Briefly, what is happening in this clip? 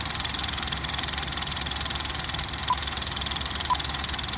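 Film projector running.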